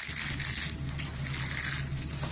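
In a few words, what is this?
soap flakes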